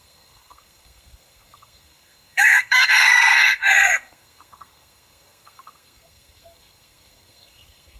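Rooster crowing once, about two seconds in: a loud cock-a-doodle-doo of about a second and a half, in three parts with a long middle note.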